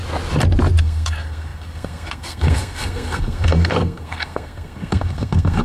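Several thumps and knocks, about five, with handling rustle as a pickup truck's rear bench seat backrest is lifted off its wall catches and manoeuvred out of the cab through the rear door.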